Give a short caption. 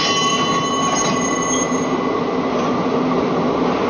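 A rake of freight hopper wagons being shunted, rolling past with a steady rumble.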